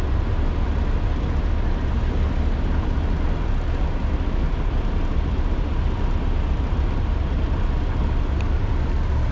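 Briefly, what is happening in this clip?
Steady low rumble of a car driving on a highway, heard from inside the cabin: tyre and engine noise with no break.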